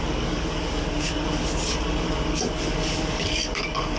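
A metal spoon clinking and scraping against a ceramic plate of rice, with two sharp clicks, one past the middle and one near the end, over a steady background hum.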